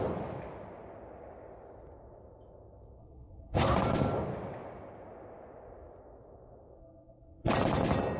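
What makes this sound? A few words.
rifle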